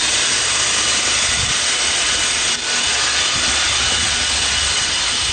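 Battery-powered stick edger's spinning blade cutting along a lawn edge: a steady whirring hiss that dips briefly about two and a half seconds in.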